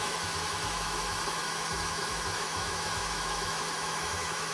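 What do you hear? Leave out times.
KitchenAid Artisan stand mixer running steadily with its wire whisk, whipping cream cheese as cream is poured in.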